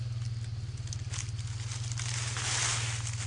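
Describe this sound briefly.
Footsteps crunching and rustling through dry fallen leaves, in irregular crunches, over a steady low hum.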